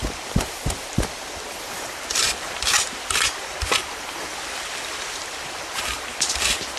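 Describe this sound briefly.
Irregular soft thuds, scrapes and rustles as soil and turf are pushed back into a small dug hole in a lawn and pressed down by hand, with a spade being handled.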